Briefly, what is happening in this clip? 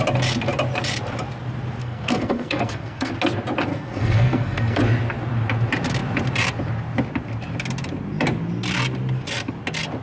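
Ratchet wrench clicking in quick runs with metal-on-metal taps, tightening the mounting of a new brake master cylinder on the brake booster.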